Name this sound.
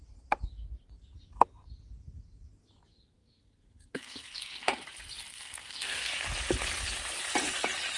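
knife chopping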